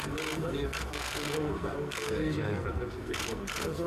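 Camera shutters clicking several times in short, irregular bursts, with men's voices talking underneath.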